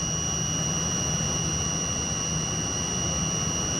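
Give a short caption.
Cabin noise of a Tupolev Tu-134B-3 airliner in flight: its two rear-mounted Soloviev D-30 turbofans run with a steady rush, a low hum and a high whine.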